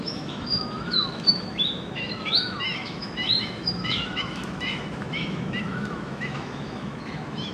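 Small birds chirping and calling: a busy chorus of short whistled notes, some rising and falling in pitch, thickest in the first half, over a steady low background hum.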